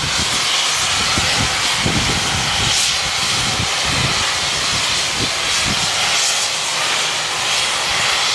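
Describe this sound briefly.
NSWGR 59-class 2-8-2 steam locomotive 5917 blowing off steam from its safety valves: a loud, steady hiss.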